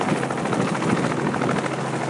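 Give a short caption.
Small helicopter hovering low and settling onto its skids: steady rotor and engine noise with a rapid, even beat of the blades.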